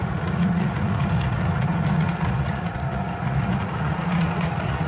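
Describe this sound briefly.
Model railway train running on the layout: the model locomotive's motor and gears give a steady low hum with a faint whine, while the wheels of the hopper wagons click over the track joints.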